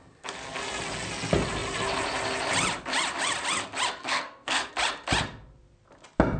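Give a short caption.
Cordless impact driver spinning and hammering stainless bolts home through the polyethylene tub in bursts.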